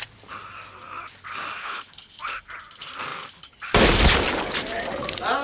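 A zombie groans and snarls at a chain-link fence. About three and a half seconds in, a single revolver shot goes off close by and is the loudest sound; the walker is shot in the head.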